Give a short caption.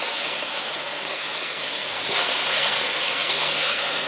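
Seared beef slices sizzling in a hot wok as they are scooped out with a spatula, the wok still hot after its burner was switched off.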